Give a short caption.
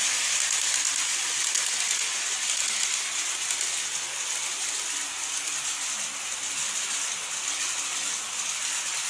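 N-gauge model trains (a 205 series and a 189 series) running on the track, a fine clicking rattle of small wheels and motors with a hiss.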